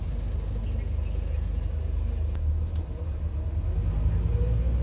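Scania N230UD double-decker bus heard from inside on the upper deck: a steady low drone from its diesel engine and drivetrain as it drives along, with a couple of brief rattles in the middle. Near the end the drone grows louder and a whine rises in pitch as the bus pulls harder.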